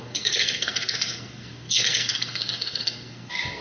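Plastic mustard squeeze bottle sputtering and crackling as it is squeezed, in two bursts of about a second and a half each.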